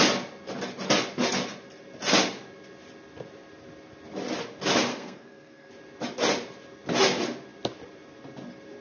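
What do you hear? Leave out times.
Flux-core arc welding on 2 mm steel sheet with a Parkside PIFDS 120 B2 welder.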